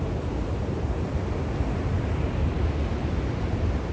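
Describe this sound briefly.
Atlantic Ocean surf.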